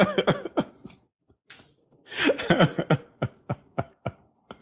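A man laughing in bursts. After a short pause a longer laugh breaks into a quick run of short ha's that fade away.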